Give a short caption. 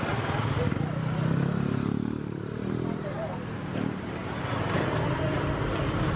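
Busy street traffic.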